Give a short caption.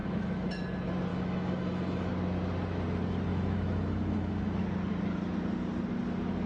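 An FL9 diesel locomotive and its train of passenger cars rolling past close by, with a steady low engine drone and the wheels clicking over the rail joints.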